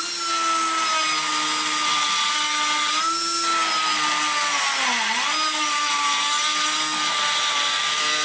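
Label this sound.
power tool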